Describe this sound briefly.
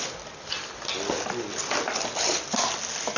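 Handling noise from unpacking an artificial Christmas tree: the cardboard box and its packaging being knocked and rustled.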